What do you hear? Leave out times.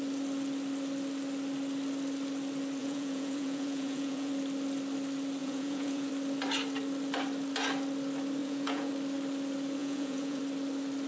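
Ground beef, peppers and onions sizzling steadily on a steel griddle flat top, over a constant hum.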